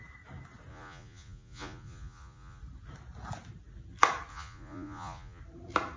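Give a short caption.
Philips flat-iron hair straightener being clamped on and drawn through a section of hair: scattered soft clicks of the plates closing, with light rustling.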